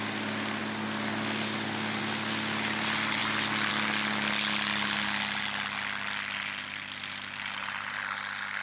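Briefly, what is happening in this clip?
Single-engine biplane's piston engine and propeller at full takeoff power, a steady, unchanging note. It is loudest as the plane rolls past and lifts off.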